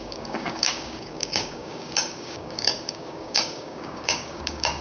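Plier-style pet nail clippers snipping through a cat's long claws: about eight sharp snips, roughly one every three-quarters of a second.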